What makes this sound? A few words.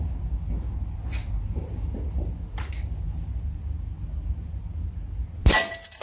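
airsoft pistol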